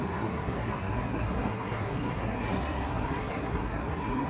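Steady low rumble of a standing or idling vehicle, with a faint, steady high whine running through it.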